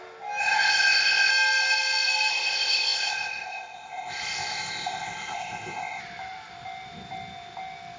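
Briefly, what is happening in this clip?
Chichibu Railway's steam locomotive blows its steam whistle.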